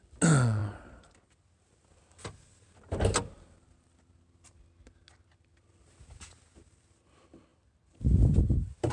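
Driver's door of a 1998 Ford F-150 being unlatched and swung open: a few short clicks, then a loud clunk about three seconds in. A louder low rumble follows near the end.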